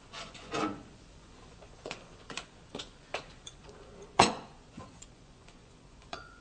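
Light clinks and knocks of crockery being handled and set down on a wooden table, with a run of soft ticks and one sharper knock about four seconds in as a pot or jug is put down.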